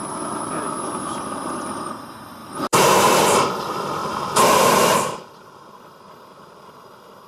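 Greenwood propane weed torch burning with a steady rushing noise, then two short loud surges of flame noise, each under a second, before it drops to a much quieter steady hiss for the last few seconds.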